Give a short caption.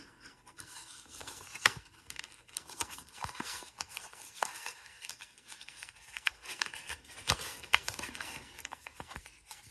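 Paper banknotes and paper envelopes being handled: soft rustling and crinkling with scattered small taps and clicks as cash is sorted and stuffed into envelopes.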